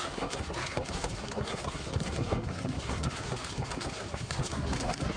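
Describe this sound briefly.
Running footsteps crunching on gravel, heard as a quick, uneven patter over a low wind rumble on the microphone.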